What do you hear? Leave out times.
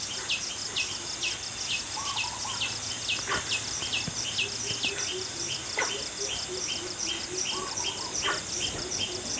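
Forest ambience of insects and birds.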